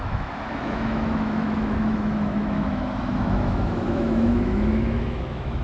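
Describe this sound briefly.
Double-decker city bus driving past with a steady engine hum over road rumble.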